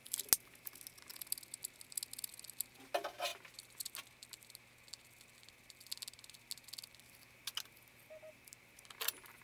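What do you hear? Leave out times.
Irregular light clicks, taps and scraping of small hand tools and stiff wire being handled against a wooden lure body on a workbench.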